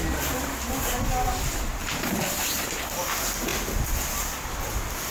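Indistinct background voices over a low street rumble, with a few sharp knocks in the middle.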